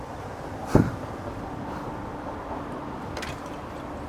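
Steady low background hum, with one short thump about a second in.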